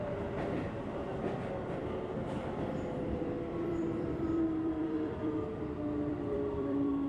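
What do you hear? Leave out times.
Keisei 3700-series commuter train heard from inside the car: steady running noise of wheels on rail. Over it.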